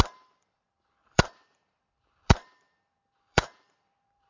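Five pistol shots from a Heckler & Koch HK4 in .380, fired single action about one a second, with a faint ring from the hit steel plate between shots. The last shot empties the magazine and the slide locks open.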